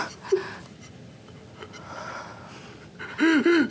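A man sobbing: a gasping inhale, a short whimper about half a second in, then two broken, rising-and-falling sobbing cries near the end.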